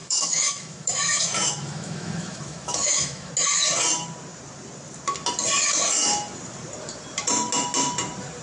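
Metal spoon scraping and clinking against the inside of a pressure cooker while stirring whole spices roasting in ghee, in separate strokes with short pauses between them.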